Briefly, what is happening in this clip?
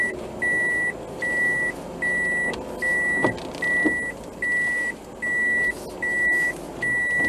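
Car idling while being parked.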